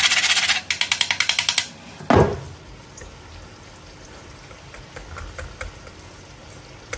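Kitchen utensil scraping at a pot of minced-meat tomato sauce being seasoned: a dense scrape, then rapid even strokes at about ten a second, then one sharp knock about two and a half seconds in, followed by faint clicks.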